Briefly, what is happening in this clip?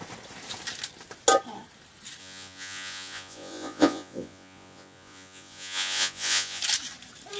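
Fresh leafy greens rustling and crinkling as they are handled and cut by hand with a knife, with a few sharp clicks.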